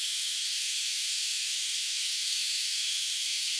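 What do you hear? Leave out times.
Stihl chainsaw cutting into ice: a steady loud hiss of the chain chewing through the ice, with the engine's note wavering faintly underneath.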